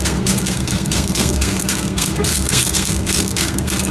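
Ceramic baking beans clicking against each other and cling film crinkling as hands press the beans into a film-lined pastry case: a run of quick, irregular rustles and clicks over a low steady hum.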